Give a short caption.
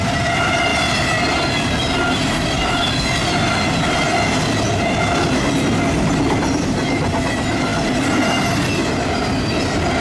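Double-stack container train's cars rolling past on the rails, a steady rumble with a constant hum and a high, wavering wheel squeal above it.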